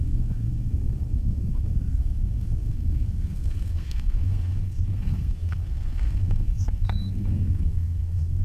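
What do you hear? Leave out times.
Wind buffeting the microphone in a steady low rumble. Faint short chirps sit above it.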